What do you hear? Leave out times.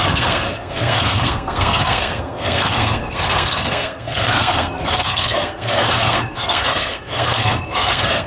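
One-man crosscut saw with Tuttle teeth rasping back and forth through a gray birch log, starting the cut in a chipped V groove with slow, steady strokes.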